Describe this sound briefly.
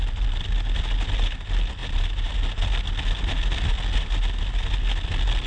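Honda Africa Twin DCT's parallel-twin engine running at steady road speed, about 90 km/h, under loud wind rush on the microphone.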